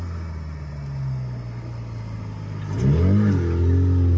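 Car engine running steadily, then revving up sharply about three seconds in as the car drives past close by, staying louder afterwards.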